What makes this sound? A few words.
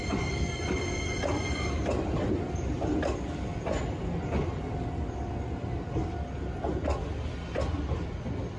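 train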